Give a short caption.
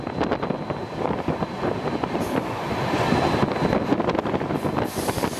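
Train running at speed, heard from inside a coach at the window: steady rumble of wheels on the rails with rapid clicks and clatter.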